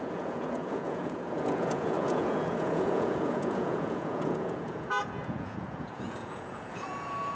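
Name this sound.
truck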